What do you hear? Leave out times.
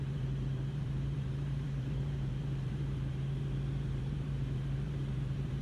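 Helicopter engine and rotor noise heard inside the cabin in flight: a loud, unbroken drone with a strong, constant low hum.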